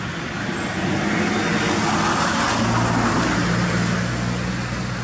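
A motor vehicle passing by: its noise swells to a peak midway and fades again, with a steady low engine hum under it.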